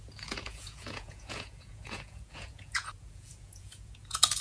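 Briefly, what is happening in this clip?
Crunchy Doritos salsa-flavoured corn chip being bitten and chewed.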